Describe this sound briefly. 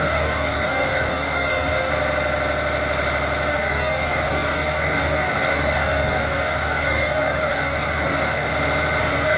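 Fiatagri 100.90 tractor's six-cylinder diesel engine running steadily, heard close up from on board, while it drives the front loader lifting a round hay bale onto a stack.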